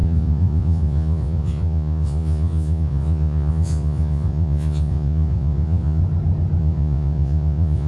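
Car ferry's engines running with a steady low rumble and a fast, even throb.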